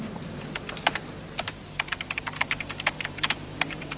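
Typing on a computer keyboard: a quick, irregular run of key clicks, several a second, starting just under a second in.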